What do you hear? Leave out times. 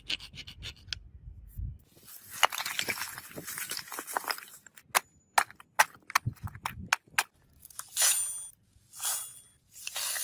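Hand filing on a steel axe head held in a vise: a flat file rasping across the metal in a long run of quick back-and-forth strokes, with a few short pauses.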